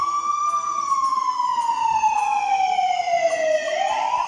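Siren wailing: a slow wail that peaks about a second in, glides down in pitch for nearly three seconds, then starts rising again near the end.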